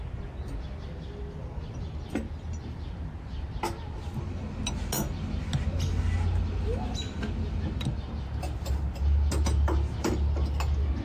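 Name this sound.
pouring water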